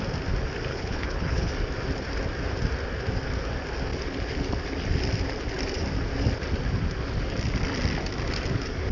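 Wind buffeting the microphone of a mountain bike's action camera, over the rumble and rattle of knobby tyres rolling on a dirt track. Near the end it becomes a louder, rougher rumble.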